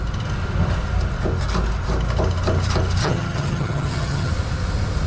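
A metal scraper working at hardened epoxy putty on the underside of a car's fuel tank: a quick run of about eight short scrapes in the middle, over a steady low rumble. The putty is being removed because the tank is leaking petrol around the old patch.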